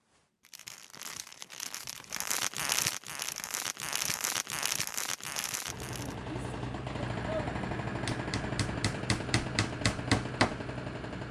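Dense crackling and rustling noise starts suddenly just under half a second in. About halfway through, a low steady hum joins it, and near the end a quick run of sharp clicks comes at about five a second before the sound fades.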